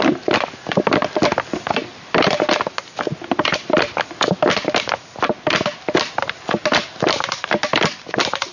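Thin plastic drinks bottle crinkling and crackling as hands squeeze and release it, a dense run of irregular sharp clicks and pops. The squeezing pumps air through the lit cigarette in its cap, drawing smoke into the bottle.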